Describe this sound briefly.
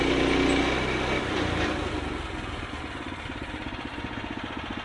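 Kohler engine of a Woodland Mills bandsaw mill running steadily at high speed.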